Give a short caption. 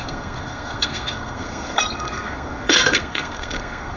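Metal clinks and taps from a stainless steel Ikea hobo stove and its steel pot and lid being handled and set down.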